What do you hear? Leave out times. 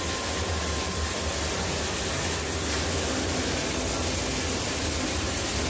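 Bore-well water, pumped up by an electric pump, rushing through an air-injection (aeration) valve into a storage tank to aerate iron-contaminated water: a steady rush of water with a low hum beneath, growing slowly louder.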